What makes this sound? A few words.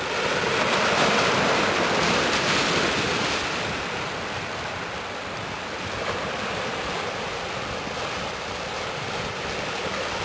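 wind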